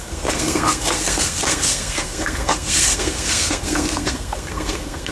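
A person chewing a slice of hot chili pepper, with soft, irregular mouth clicks.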